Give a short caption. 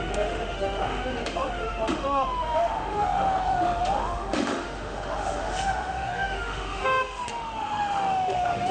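A crowd of marchers chanting slogans in unison, with rhythmic pauses between phrases.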